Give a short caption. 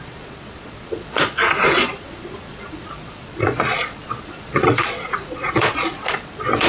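Small kitchen knife cutting carrots into chunks on a plastic cutting board.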